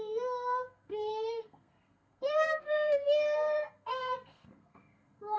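A young child singing wordlessly in a high voice: several held notes, the longest about a second and a half, with short breaks between them.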